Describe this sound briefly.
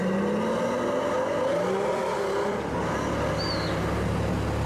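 Pagani Huayra's twin-turbo V12 running at low revs.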